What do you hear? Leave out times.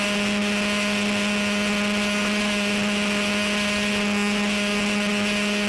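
Airboat engine and propeller running steadily at high speed.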